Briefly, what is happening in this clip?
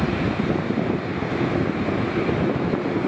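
Jet engines of taxiing airliners at low taxi power: a steady rushing sound with a low hum held through it.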